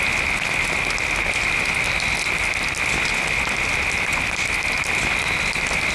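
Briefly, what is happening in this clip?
Wood campfire crackling: irregular sharp pops and snaps over a steady low rush.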